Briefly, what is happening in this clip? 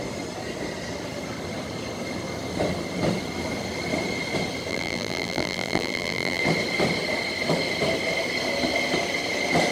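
E261-series Saphir Odoriko electric train running slowly past at close range. Its wheels clack over rail joints, more often and louder as it gathers speed, over a steady high wheel squeal.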